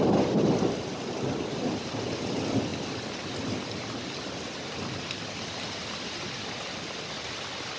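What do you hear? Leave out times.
Heavy rain pouring steadily, with thunder rumbling several times.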